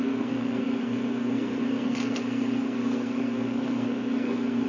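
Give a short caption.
Steady machine hum with a low, even tone that does not change, and a few faint clicks.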